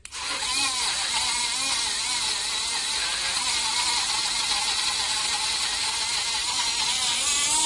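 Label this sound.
blender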